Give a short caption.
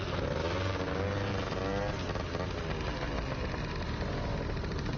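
Two-stroke scooter engines under way through traffic, running as a steady drone under wind noise.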